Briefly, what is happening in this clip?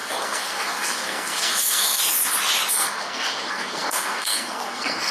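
Close-miked eating by hand: scattered sharp wet clicks and smacks of chewing and fingers working rice and mutton curry.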